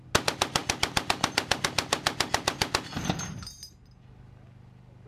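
M2HB .50-calibre heavy machine gun firing one continuous burst of about twenty shots at roughly eight a second, emptying a 20-round belt in under three seconds, followed by a short rolling echo.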